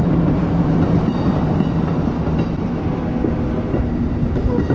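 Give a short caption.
Amtrak Superliner bilevel passenger cars rolling past: a steady rumble of steel wheels on rail, with irregular sharp clicks from the wheels passing over the track.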